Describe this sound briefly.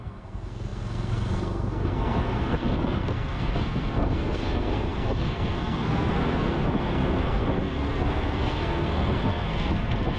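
Honda Super Cub C125's single-cylinder four-stroke engine running as the bike rides along, with wind buffeting the microphone.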